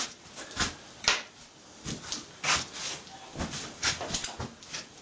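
Pear fritters frying in oil in a frying pan on an electric hot plate: a steady sizzle broken by a dozen or so irregular sharp pops and spits of the hot oil.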